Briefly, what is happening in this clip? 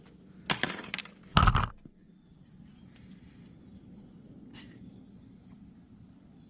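Scattered metallic knocks and clinks as the heavy rear axle housing of a tractor, hung from a hoist, is worked by hand onto the transmission.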